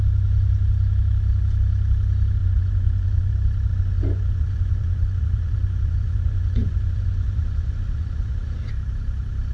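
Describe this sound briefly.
Kubota KX040-4 mini excavator's diesel engine running steadily as the machine lowers a plastic septic tank into its hole, gradually getting quieter, with a dozen or so short knocks scattered through it.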